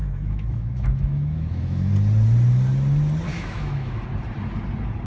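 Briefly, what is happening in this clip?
BMW 335i's turbocharged straight-six accelerating, heard from inside the cabin.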